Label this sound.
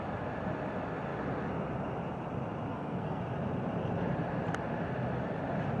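truck engine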